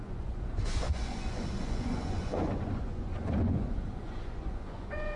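Keio 7000 series train doors closing: a hiss of air begins about half a second in, followed by a sharp knock and then two dull knocks. A short beep sounds near the end.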